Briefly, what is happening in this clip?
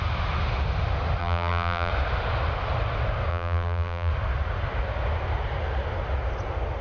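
Boeing 737's twin jet engines running as the airliner taxis and turns onto the runway.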